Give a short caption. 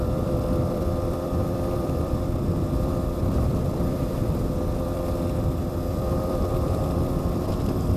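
Dual-sport motorcycle engine running at a steady cruising speed over a dense low rumble, its pitch rising a little past the midpoint.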